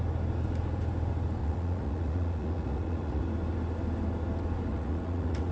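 Steady low drone of a KiHa 100 diesel railcar's engine running, heard from inside the passenger car.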